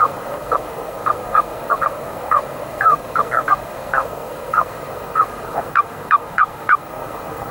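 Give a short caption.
Common toads (Bufo bufo) calling at a breeding pond.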